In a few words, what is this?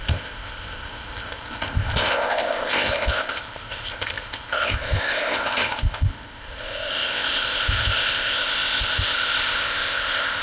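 film score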